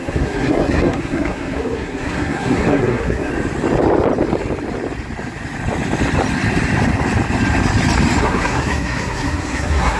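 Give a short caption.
Double-stack intermodal container well cars rolling past on steel rails.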